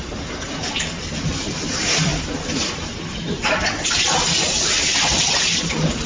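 Water running and splashing, getting louder and fuller from about three and a half seconds in, with a few light knocks.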